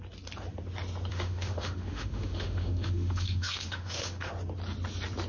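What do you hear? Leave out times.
Close-miked eating of curry and rice by hand: wet chewing with frequent crunchy bites and clicks.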